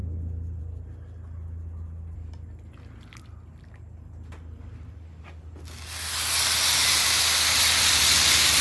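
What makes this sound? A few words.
sizzling meat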